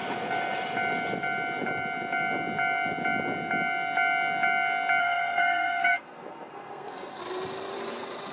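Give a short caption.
Freight train of tank wagons rolling past close by, the wheels rumbling and clattering.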